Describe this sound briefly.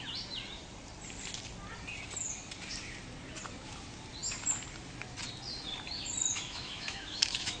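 Small birds chirping in quick runs of short high chirps, faint over a steady background hum, with a couple of sharp clicks.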